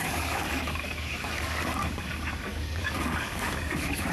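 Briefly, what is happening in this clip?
Stainless steel bottle turntable running with a steady low hum, plastic bottles rattling and knocking against each other and the guide rail as they ride around.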